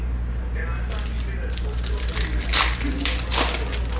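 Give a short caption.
Foil trading-card pack wrappers being torn open and crinkled by hand.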